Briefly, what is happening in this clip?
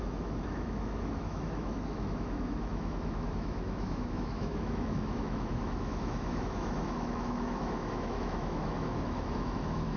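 Diesel passenger trains running at a station platform: a steady engine drone with several brief high-pitched squeals.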